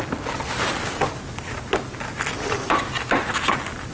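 Light plastic clicks and knocks as an accordion side filler panel is worked down onto the small mounting clips on the side of a window air conditioner. There are about seven separate knocks, the sharpest one shortly before the end.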